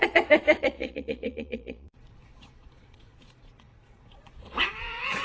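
A cat chattering: a fast run of short chirps, about eight a second, for two seconds. Near the end a cat starts a long, wavering meow.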